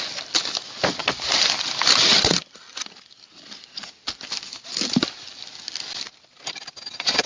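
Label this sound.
plastic wrap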